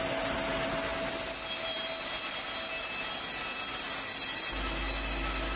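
Steady industrial machinery noise from timber-handling equipment, with thin high-pitched squealing tones over a rushing din. About four and a half seconds in, the sound changes to a low steady hum of running machinery.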